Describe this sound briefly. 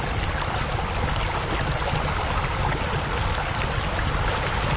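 Steady running water, like a stream or small waterfall.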